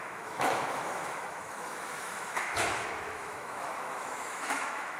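Ice hockey play: skate blades scraping on the ice over a steady rink background, with three sharp sweeping sounds about a second in, near three seconds and near five seconds. The one near three seconds is the loudest and carries a low thud.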